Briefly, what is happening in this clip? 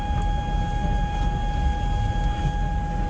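Steady machinery hum: a constant whine over a low rumble.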